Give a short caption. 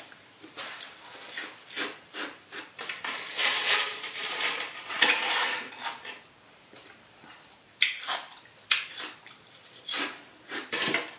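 An eating utensil scraping and clinking against a dish, in three longer stretches of scraping with short sharp clicks between them.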